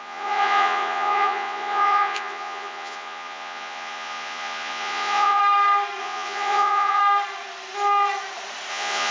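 WAP-7 electric locomotive's horn sounding two sets of three short blasts, a few seconds apart. Then the running noise of the train rises and stays loud as the locomotive and coaches pass close by at speed.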